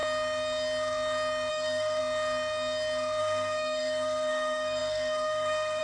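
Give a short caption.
DATRON neo+ CNC milling machine's high-speed spindle running, a loud steady whine made of several held pitches, with a slight regular waver.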